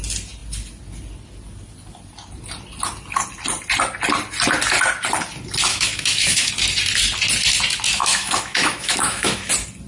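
A cattle dog cross puppy lapping water from a stainless steel bowl: a quick, rhythmic run of wet laps that starts about two seconds in and stops about nine and a half seconds in.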